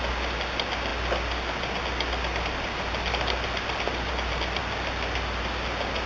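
Hand-cranked wooden automaton mechanism turning: faint, irregular clicks and ticks from its hand-cut wooden gears, cams and levers, over a steady hiss and low hum.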